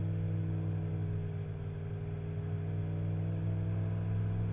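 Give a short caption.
Tow vehicle's engine working under the load of a boat trailer, pulling through the gears.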